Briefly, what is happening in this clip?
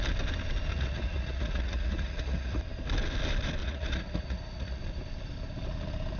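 Cruiser motorcycle underway: wind rushing over the microphone at speed, with the engine running beneath.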